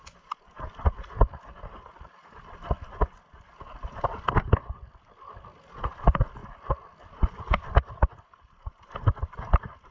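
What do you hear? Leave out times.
Mountain bike clattering over a rough trail: a dense, irregular run of knocks and rattles from the bike.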